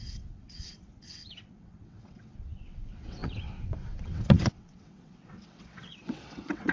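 Handling noises of a northern pike being landed in a kayak: scattered knocks and rustles over a low wind rumble. There is one sharp knock just before four and a half seconds in, and more clicks and knocks near the end.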